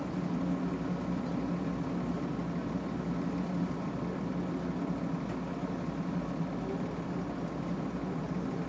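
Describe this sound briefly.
A heavy diesel engine running steadily at low revs, a constant hum with no revving, heard from inside an excavator cab.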